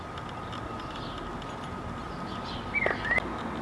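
Small birds chirping against a steady hiss of rain. A louder, sharper two-part bird call stands out about two and a half seconds in.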